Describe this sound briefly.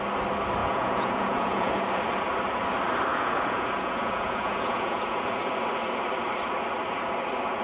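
Road traffic passing.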